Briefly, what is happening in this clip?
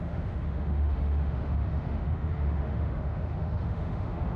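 Steady highway traffic noise: a continuous low rumble from cars and trucks on the interstate and its overpasses.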